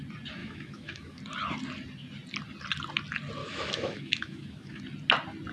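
Someone chewing a mouthful of noodles, with small wet mouth clicks and smacks; one sharper click near the end.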